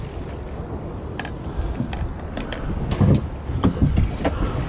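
A redfish in a landing net being hauled out of the water onto a boat: splashing, then several knocks and clatters of the net and gear against the hull, over steady wind and water noise.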